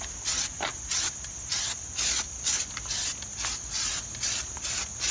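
Aerosol can of black rubberized undercoating spraying in short hissing spurts, about two to three a second.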